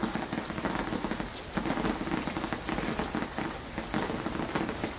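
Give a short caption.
Rain falling.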